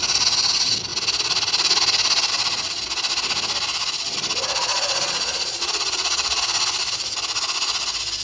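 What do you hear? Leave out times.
Fingers rubbing crushed baking soda powder through the fine mesh of a plastic sieve, making a scratchy, gritty hiss in continuous rubbing strokes.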